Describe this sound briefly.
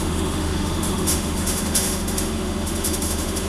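Bristol LH bus's Leyland diesel engine running steadily under way, heard from inside the saloon, with frequent short rattles from the bodywork.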